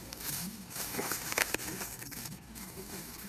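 Plastic shopping bag rustling and crinkling as it is handled, with a few sharp crackles, one louder about one and a half seconds in.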